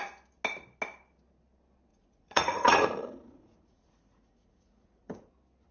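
Four quick knocks as a wooden spoon taps and scrapes chopped tomatoes off a ceramic plate into a plastic mixing bowl, then a louder clatter about two and a half seconds in as the plate is set down on the counter, and one more single knock near the end.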